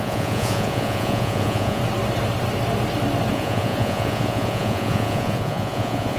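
Steady, even mechanical hum with a low drone and a few constant higher tones.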